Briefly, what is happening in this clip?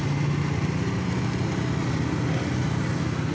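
Motorcycle and vehicle engines running steadily in slow road traffic.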